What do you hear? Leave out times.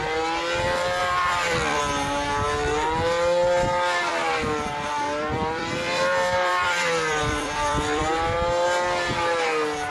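Control-line stunt model airplane's engine running steadily.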